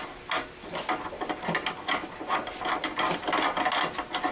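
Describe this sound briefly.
Irregular small clicks and light rattling of a lampshade being seated on its wire harp and the finial screwed down onto the threaded post.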